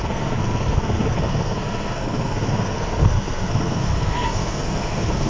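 Steady low hum and whir of an e-rickshaw battery charger running with its cooling fan on, the charger delivering current to the battery.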